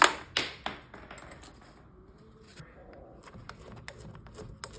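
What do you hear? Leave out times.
Plastic caps being pulled off brass refrigerant quick-connect fittings and the fittings handled.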